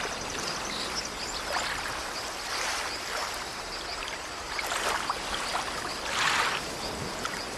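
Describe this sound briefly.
Ocean surf: small waves breaking and washing in, a steady wash with many short splashes through it.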